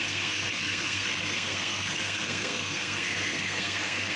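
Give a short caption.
Steady running and splashing water from the inflow of a recirculating fish-tank system, pouring into the tank, with a low steady hum underneath.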